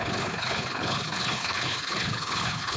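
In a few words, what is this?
tractor engine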